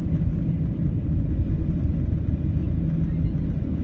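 Steady cabin noise inside a Boeing 737-700 climbing after takeoff: an even low rumble of airflow and the CFM56-7B turbofan engines, heard from a window seat over the wing.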